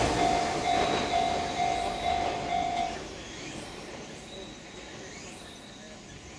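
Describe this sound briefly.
Japanese level-crossing warning bell ringing steadily while an Enoshima Electric Railway (Enoden) train passes close by, its wheels clattering.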